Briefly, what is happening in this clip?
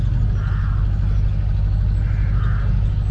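Outdoor ambience: a steady low rumble.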